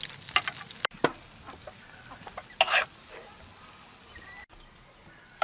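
Bell peppers stuffed with pork frying in oil, with faint sizzling and scattered clinks and scrapes of a metal spatula against the pan and a steel colander.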